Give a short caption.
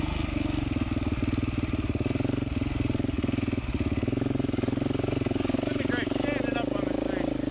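Beta 390 RR Race Edition's four-stroke single-cylinder engine running at a fairly steady, low-to-mid engine speed while riding a trail, heard close up from the rider's camera.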